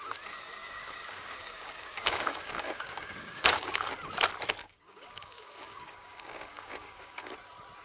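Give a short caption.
Scale RC crawler driving over rough forest ground, heard from its own onboard camera.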